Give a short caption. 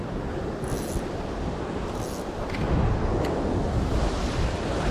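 Ocean surf washing and breaking against the foot of a rocky sea cliff, mixed with wind buffeting the microphone.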